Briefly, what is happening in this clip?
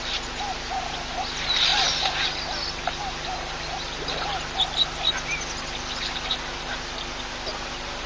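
Wildlife calls.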